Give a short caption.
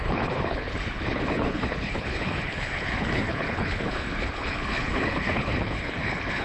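Steady rush of wind on the microphone mixed with tyre noise from a moving mountain bike.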